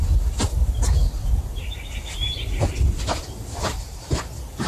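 Uneven low rumble of wind on the microphone, with scattered faint clicks and knocks. A brief bird chirp comes about two seconds in.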